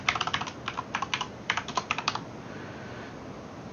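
Computer keyboard typing: a quick run of keystrokes that stops about two and a half seconds in.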